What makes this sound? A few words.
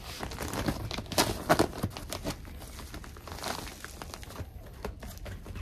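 plastic bag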